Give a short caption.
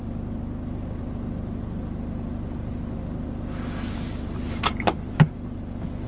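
Scania R410's diesel straight-six idling steadily, heard from inside the cab, with a few clusters of clicks and knocks from cab storage compartments and the fridge being opened, pressed and shut.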